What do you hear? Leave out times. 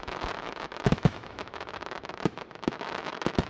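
Aerial firework shells bursting: a steady run of crackling and pops.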